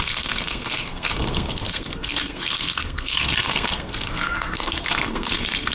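Thin plastic wrapper crinkling as it is peeled off a detailing clay bar by hand, a dense, irregular run of small crackles.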